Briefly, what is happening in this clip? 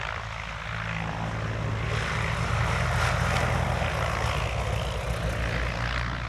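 Propeller-driven light aircraft piston engines on approach to land.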